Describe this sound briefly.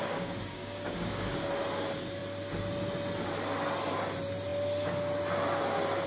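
Canister vacuum cleaner running steadily with a constant motor whine.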